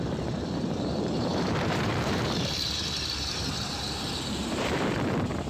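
Heavy trucks driving close alongside at speed: steady engine and road noise with wind on the microphone, and a higher hiss that swells in the middle.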